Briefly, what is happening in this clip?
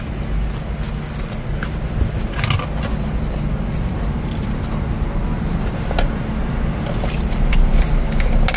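Scattered clicks and light rattles of a Chevrolet Trax's plastic shift knob and its chrome-trimmed shift boot being handled and worked apart, several clicks coming in quick clusters, over a low steady hum.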